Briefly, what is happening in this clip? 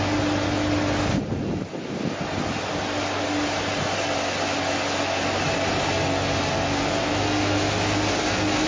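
Lay-Mor 8C SweepMaster ride-on sweeper running as it drives, its Cummins diesel engine giving a steady drone under a constant noisy hiss.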